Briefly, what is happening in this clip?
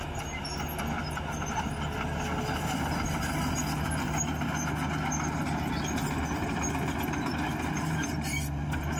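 Heavy diesel earthmoving machinery, dump truck and bulldozer, running steadily under load, with a continuous low engine drone.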